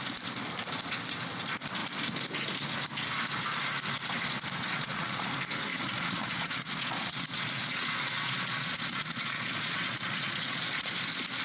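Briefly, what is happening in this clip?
Burger patties sizzling as they fry in hot oil in a large shallow steel pan over a wood fire.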